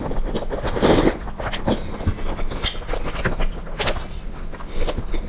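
Close-miked eating sounds: a slurping sip from a bowl about half a second in, then bites into a crusty baked bun and chewing, with many small crackly clicks.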